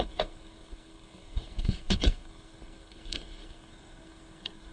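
Computer mouse button clicks: two sharp clicks near the start, two more about two seconds in and a single one a little over three seconds in, over a faint steady hum.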